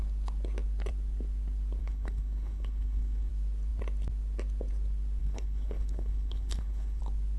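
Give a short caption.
Close-miked chewing and biting of a cookie coated in nut cream: irregular small crunches and wet mouth clicks. A steady low electrical hum runs underneath and is the loudest thing throughout.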